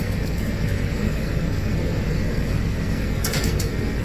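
A steady low machine hum, with one short crisp snip of grooming shears near the end.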